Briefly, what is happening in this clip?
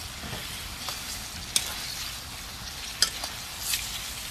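Tuna tail cooking in sauce in a metal wok, with a steady hiss, while a metal spoon stirs and bastes and clinks sharply against the wok a few times.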